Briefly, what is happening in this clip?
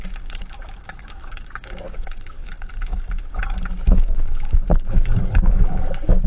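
Sea water sloshing and splashing around an action camera held at the surface, with many irregular knocks and thumps.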